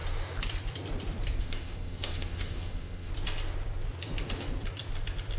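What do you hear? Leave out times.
Computer keyboard being typed on: irregular runs of short key clicks as a sentence is typed.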